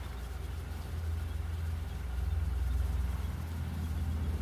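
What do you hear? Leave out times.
A low rumble that slowly grows louder.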